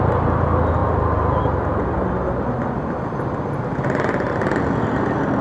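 Motorcycle engine running steadily while riding at low speed through street traffic, with road noise.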